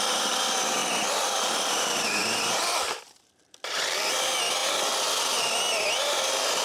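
DeWalt 20V MAX XR 12-inch battery chainsaw (DCCS620) running and cutting into a dead log, its pitch sagging briefly as it loads up in the wood. It stops for about half a second about three seconds in, then runs and cuts again.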